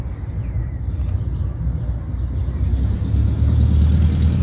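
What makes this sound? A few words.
vehicle engine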